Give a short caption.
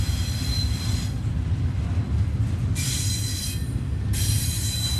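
Double-stack intermodal freight train's well cars rolling past: a steady rumble of wheels on rail.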